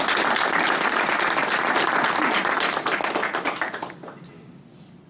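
A small audience applauding, with the clapping dying away about three and a half seconds in.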